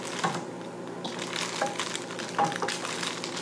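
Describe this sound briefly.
Scattered light clicks and knocks of kitchen utensils handled at a counter.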